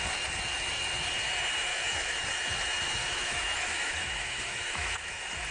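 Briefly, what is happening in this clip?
Electric hand mixer running steadily with a high whine, its beaters whipping chantilly cream mix with mango juice in a glass bowl.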